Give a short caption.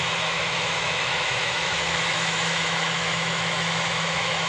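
Airbus A320-family airliner's jet engines running at low taxi thrust as it rolls slowly past: a steady loud rush with a constant high whine and a low hum.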